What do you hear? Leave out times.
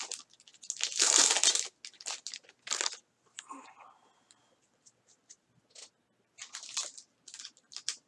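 Gloved hands opening and sorting 2017 Panini Prizm football card packs.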